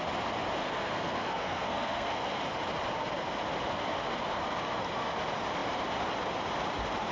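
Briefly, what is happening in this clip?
Waterfall with many cascades pouring down a cliff face, a steady, even rush of water.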